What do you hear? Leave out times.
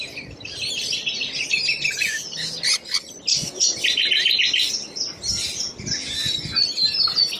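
Rainbow lorikeets chattering at a feeder.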